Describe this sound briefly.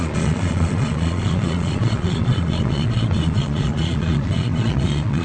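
Casey Jr. Circus Train running along its narrow-gauge track, heard from the rear car: a steady low rumble of wheels and running gear.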